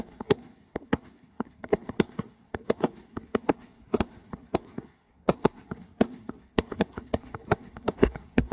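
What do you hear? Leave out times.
A 100-shot, 20 mm calibre consumer fireworks cake firing in rapid succession.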